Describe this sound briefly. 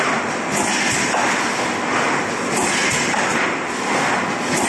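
MengXing MFC7254 cup-lid thermoforming and stacking machine running.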